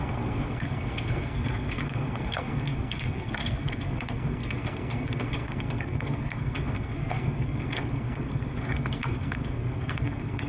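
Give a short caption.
Scattered, irregular small clicks and taps of hand tools and metal parts being handled on a diesel engine while an injector hold-down bolt is fitted.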